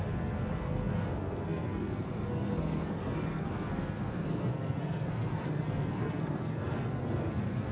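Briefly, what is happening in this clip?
Airbus A380-842's four Rolls-Royce Trent 970 turbofans at takeoff thrust during rotation and climb-out.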